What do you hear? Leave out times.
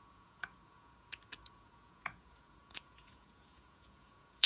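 Plastic sequins, glitter and tiny beads rustling and clicking as hands scoop and sift them over slime in a glass bowl.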